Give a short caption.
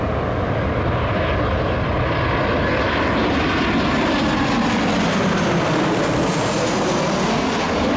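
Boeing 737 jet airliner on final approach with gear down.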